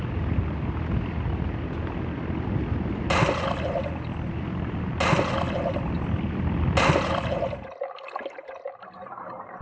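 Inflatable dive boat running fast over choppy sea: a steady motor drone under rushing wind and water, with three loud surges of spray as the hull slams into waves. It drops to a quieter wash near the end.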